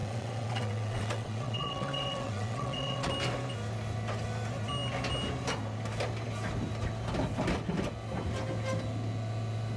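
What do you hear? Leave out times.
Engine of a rail-mounted tie-handling crane on a maintenance-of-way work train running steadily.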